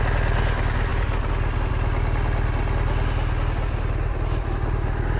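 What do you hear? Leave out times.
BMW R1200GS Rallye's boxer-twin engine idling steadily.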